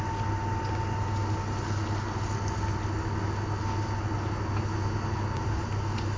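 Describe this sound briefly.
Metal fork and spoon scraping and clinking against a ceramic plate, a few sharp ringing clinks.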